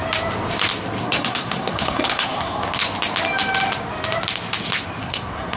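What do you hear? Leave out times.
Wood fire of dry twigs and branches crackling and popping with irregular sharp snaps.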